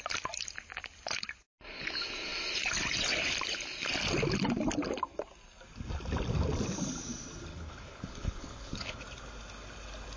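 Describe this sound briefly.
Water sloshing and splashing around a camera at the surface and under water.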